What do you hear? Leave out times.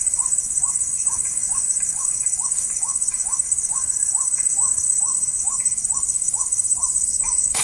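Insects droning steadily at a high pitch.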